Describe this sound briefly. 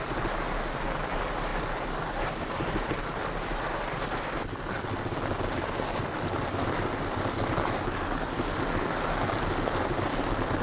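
Wind buffeting the microphone of a camera carried on a moving fat bike: a steady rushing noise.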